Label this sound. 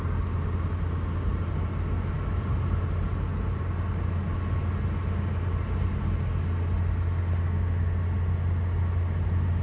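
car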